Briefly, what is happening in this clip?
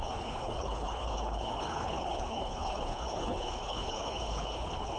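Moira River running fast with spring thaw water: a steady rushing noise, under a heavy low rumble that swells and fades.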